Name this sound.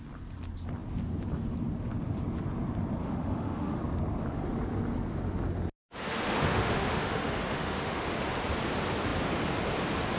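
ocean waves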